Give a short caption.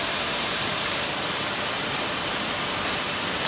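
Circular sock-knitting machine running: a steady high hiss with faint steady tones.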